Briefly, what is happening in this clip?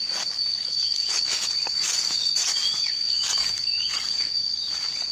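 Footsteps crunching irregularly on dry leaf litter and stones along a forest path, over a steady high-pitched insect drone.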